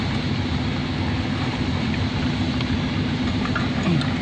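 Steady drone of a boat engine running, with a few faint metallic clinks from the rusty fender chain being handled near the end.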